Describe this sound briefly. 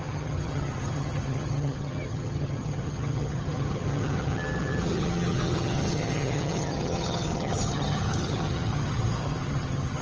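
Steady low rumble of a car on the road, engine and tyre noise heard from inside the moving vehicle, with faint voices at times.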